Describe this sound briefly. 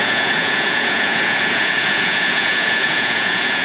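F-16 Fighting Falcon's jet engine running on the ground.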